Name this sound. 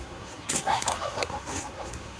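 goose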